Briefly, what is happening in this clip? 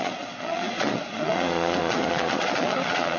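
A Lamborghini Aventador V12 and a turbocharged VW Polo R32 revving hard and accelerating off a drag-race start, engine pitch climbing in several sweeps, with tyre noise.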